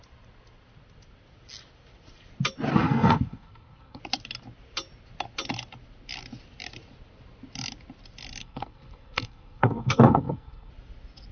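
Small metal clicks and scrapes of hand tools working on a Poulan Pro chainsaw's muffler, with two louder clatters, one about two and a half seconds in and one about nine and a half seconds in.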